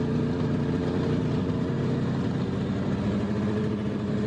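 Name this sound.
snowmobile engine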